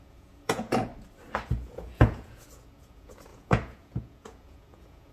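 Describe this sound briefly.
Cardboard product box being handled and opened: scattered sharp taps and knocks in short clusters, with fainter clicks in between.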